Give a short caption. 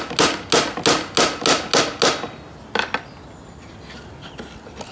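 Small hammer nailing together a softwood bird box. It gives scattered single taps.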